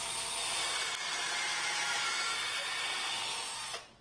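Cordless drill boring a hole into the wooden Z-axis back plate, the bit cutting steadily for about four seconds and then stopping abruptly. A few light clicks follow near the end.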